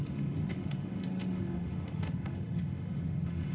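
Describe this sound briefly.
Light plastic clicks and knocks as the parts of a laser toner cartridge are handled, over a steady background rumble of road traffic.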